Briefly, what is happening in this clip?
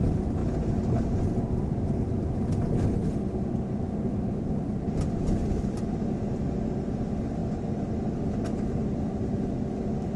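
Car driving, heard from inside the cabin: a steady rumble of engine and tyre noise, with a few faint ticks.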